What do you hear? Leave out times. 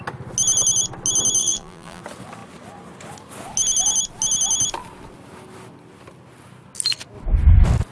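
A mobile phone ringing with a double-ring tone.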